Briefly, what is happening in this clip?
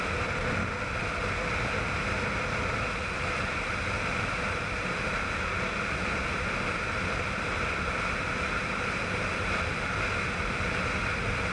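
Suzuki RF400 inline-four sport bike under way at a steady cruising speed: engine running under a loud, even rush of riding noise, with no marked revving or gear changes.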